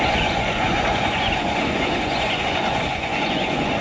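Steady whirring of a baitcasting reel being cranked through a fast, steady retrieve of a wake-bait lure.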